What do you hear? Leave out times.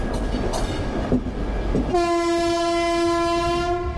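Express passenger train running at speed, heard from the coach window: a steady rumble with the wheels clicking over rail joints.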